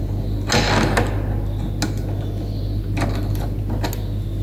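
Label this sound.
screwdriver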